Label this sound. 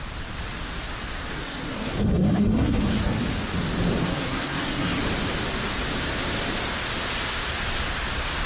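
thunderstorm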